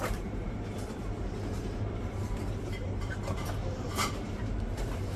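Supermarket aisle background: a steady low hum and rumble with faint light clatter, one short knock standing out about four seconds in.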